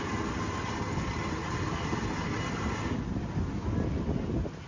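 Street traffic noise: a motor vehicle running close by as a steady, dense noise that drops off a little near the end.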